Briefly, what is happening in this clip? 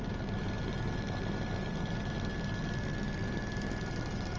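Helicopter in flight: steady engine and rotor noise with a constant high-pitched turbine whine over it.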